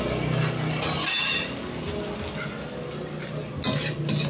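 Metal ladle scraping and knocking against a metal wok while stir-frying. There is one loud ringing scrape about a second in, and a few sharp knocks near the end.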